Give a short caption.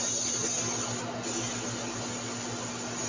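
Airbrush hissing in bursts as air and paint are sprayed.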